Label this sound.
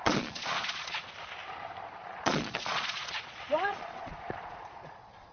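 rifle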